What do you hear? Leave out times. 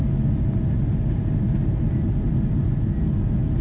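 Cabin noise inside a Boeing 777-200ER climbing out after takeoff: the steady, deep rumble of its Rolls-Royce Trent 892 engines at climb power mixed with airflow over the fuselage.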